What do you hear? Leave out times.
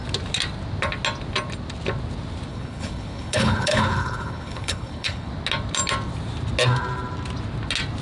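Wrench and socket clicking and clanking on the wheel bolts as they are loosened.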